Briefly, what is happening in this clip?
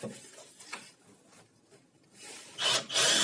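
Handheld power drill boring holes into plywood, in two long runs with the motor pitch wavering as the bit bites.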